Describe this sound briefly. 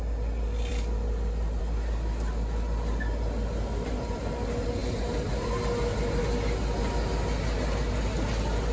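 V/Line N class diesel locomotive (EMD 12-cylinder two-stroke) under power pulling away, its steady low rumble growing louder as it approaches.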